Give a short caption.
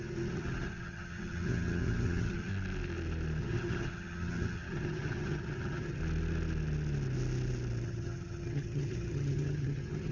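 Dirt bike engine, heard close up from the rider's helmet camera, rising and falling in pitch over and over as the throttle is opened and closed and the bike shifts through its gears.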